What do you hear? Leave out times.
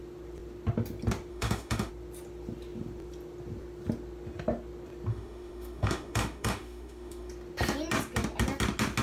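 Silicone spatula scraping and tapping against a mixing bowl.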